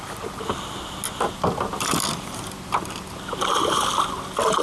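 Water lapping against a small boat, with a few short knocks and splashes.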